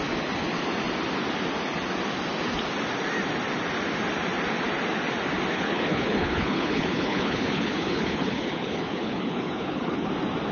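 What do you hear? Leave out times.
Surf breaking on a sandy beach: a steady rush of waves.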